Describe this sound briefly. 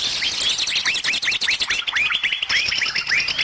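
Bird-luring recording of a dense chorus of many small birds calling at once: rapid high chirps and short sweeping calls, loud and almost unbroken. This is the agitated 'ribut' flock sound that trappers play to draw wild birds in.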